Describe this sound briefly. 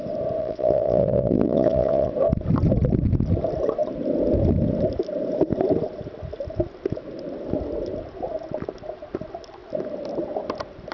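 Muffled underwater water noise picked up by a camera held under the surface while snorkeling.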